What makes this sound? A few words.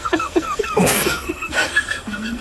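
sneeze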